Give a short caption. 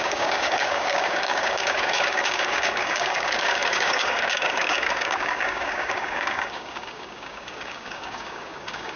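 Garden-railway model train running on outdoor track: a fast, steady mechanical clatter with many small clicks from the wheels and running gear.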